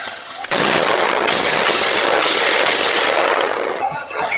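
A rapid volley of about five gunshots from hunting guns, the first about half a second in, with the reports echoing on through the wooded gully for a few seconds before fading.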